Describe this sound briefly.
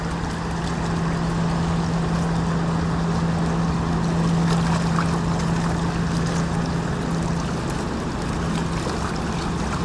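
Engine of a small passenger ferry boat passing on the river, a steady low drone holding one pitch, over a continuous hiss of moving water.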